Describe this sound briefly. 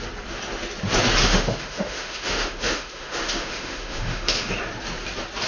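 Soft rustling of tent fabric in several bursts.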